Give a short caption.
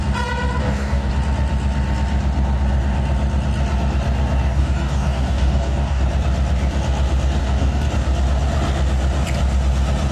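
Diesel locomotive approaching slowly, its engine giving a steady heavy low throb.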